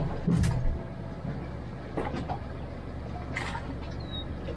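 A few knocks and clunks from a small boat being tied off to a dock piling with its mooring line, the loudest about half a second in, over a steady low hum.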